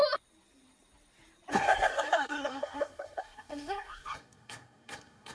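A person laughing in quick, choppy bursts, followed by a string of short, sharp taps.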